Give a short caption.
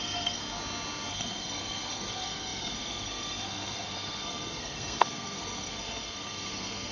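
Steady electrical hum with several faint, steady high whining tones.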